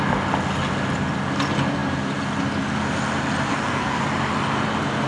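Diesel engine of a Caterpillar 330D L hydraulic excavator running steadily while it digs and swings dirt, with a few light clanks about a half and one and a half seconds in.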